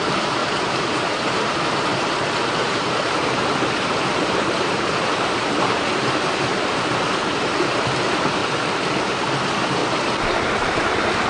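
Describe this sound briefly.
Stream running over rocks: a steady rush of flowing water.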